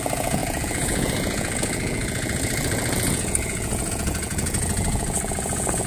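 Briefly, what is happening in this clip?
A fishing boat's engine idles steadily, with a few light knocks on top.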